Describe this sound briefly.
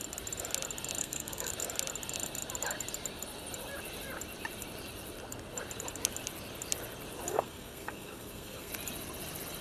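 Spinning reel being cranked to retrieve a lure.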